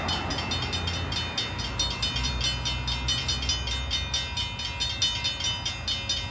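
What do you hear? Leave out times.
Railroad crossing bell ringing in a fast, steady repeat as the warning lights flash and the gates come down, warning of an approaching train.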